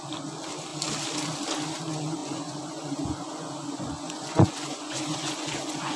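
Swarm of honeybees humming steadily around an opened wild comb being cut out with a knife, with faint clicks and one sharp knock about four and a half seconds in.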